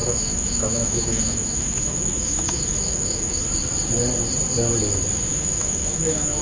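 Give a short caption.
Crickets chirping in a continuous high-pitched chorus, with faint voices underneath.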